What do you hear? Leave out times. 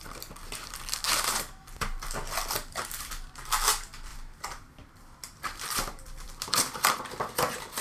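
Cardboard hobby box of hockey card packs being handled and opened, and the plastic-wrapped packs rustling and crinkling as they are lifted out and stacked.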